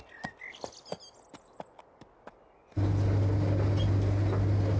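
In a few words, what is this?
horse hooves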